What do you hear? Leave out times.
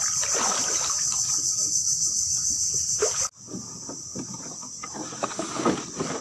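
Steady, high-pitched insect chorus from the mangrove.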